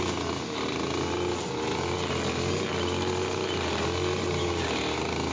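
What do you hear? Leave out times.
Backpack brush cutter's engine running continuously, its pitch rising and falling as the trimmer head works through grass.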